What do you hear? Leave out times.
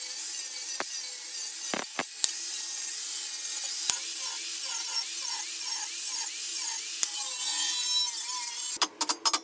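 Power grinder with an abrasive attachment scouring the paint off a steel refrigerant gas can, a harsh steady grinding over a motor whine.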